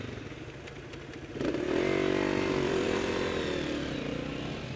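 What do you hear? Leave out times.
Dirt bike engine running over rough off-road ground, its pitch rising and falling again and again as the throttle is opened and closed.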